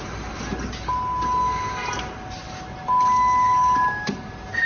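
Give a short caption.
Bank cash-deposit ATM beeping as banknotes are fed into its cash slot.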